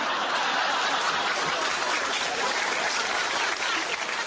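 Canned applause from a crowd clapping, starting suddenly and holding steady before dying away near the end.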